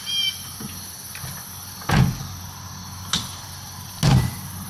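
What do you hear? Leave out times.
Gear being handled and loaded in a pickup truck bed: scattered knocks and thuds.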